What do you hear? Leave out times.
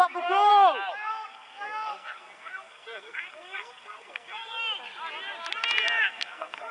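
Men shouting calls to each other during rugby league play.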